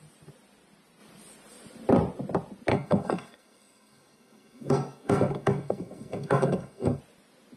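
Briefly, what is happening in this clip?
Hard bars of Camay soap knocking and clacking against one another as they are picked up from a pile and set back down, in three short clusters of sharp knocks with pauses between.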